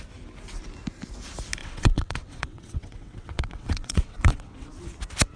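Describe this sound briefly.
Rustling and clicking handling noise.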